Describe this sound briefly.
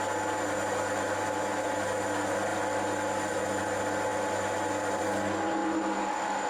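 Mini lathe running steadily.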